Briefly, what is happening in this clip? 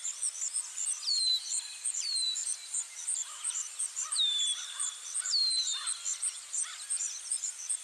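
Countryside ambience.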